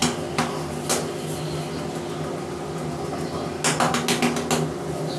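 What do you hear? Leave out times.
Fingertips rubbing and scratching the scalp through thick long hair, with faint scratchy rustling and sharp crackling clicks: a few single ones early.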